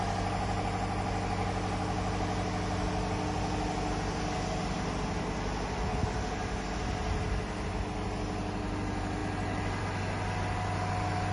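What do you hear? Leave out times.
Liebherr A 904 C Litronic wheeled excavator's diesel engine idling steadily.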